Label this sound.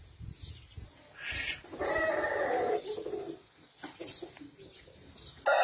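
rooster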